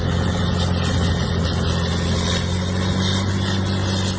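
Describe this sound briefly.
Small petrol-engine rice thresher running, a loud dense whirring hiss over a low engine hum.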